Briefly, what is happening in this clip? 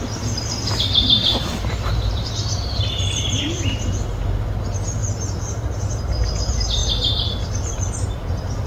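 Small birds singing and calling.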